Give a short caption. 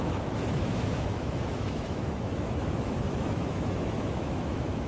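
Ocean surf washing in and breaking over shoreline rocks, a steady rushing wash, with wind buffeting the microphone.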